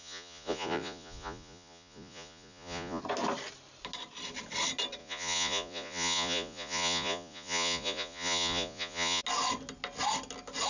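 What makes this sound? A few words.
file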